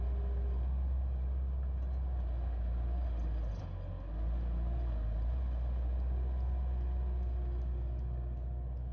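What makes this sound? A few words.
skid-steer loader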